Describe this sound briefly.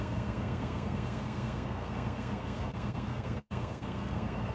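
Steady room hum of a window air conditioner running, even and unchanging.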